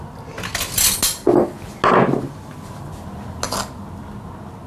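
A ceramic sugar pot being opened and a metal spoon dipped into it: a handful of separate clinks and knocks, the sharpest about two seconds in with a short ring.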